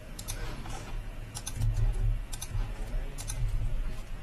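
A few sharp, scattered clicks from working a computer's mouse and keyboard, faint, over a low background rumble.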